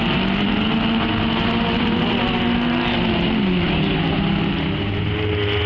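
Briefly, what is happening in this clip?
Several race car engines running and revving together at a start, loud and continuous, their pitch rising and falling.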